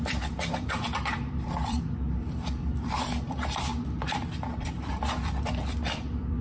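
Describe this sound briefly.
Flour-and-water sourdough starter being mixed by hand in bowls: repeated scraping, rubbing and soft clicks against the bowls.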